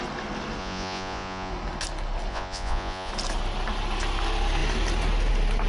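A car engine running close by, its low rumble growing steadily louder as the car draws nearer, with a few light clicks in the first half.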